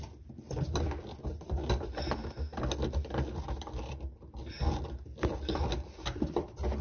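A hand screwdriver driving a screw through a white plastic drawer-slide rear bracket into the back of a cabinet, with a run of irregular clicks as the screw turns.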